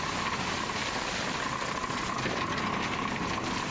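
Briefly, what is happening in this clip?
Concrete batching plant machinery running.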